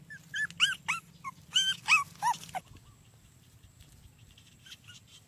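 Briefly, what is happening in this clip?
Young puppies whimpering.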